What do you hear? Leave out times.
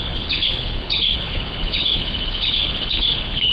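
Woodland chirping.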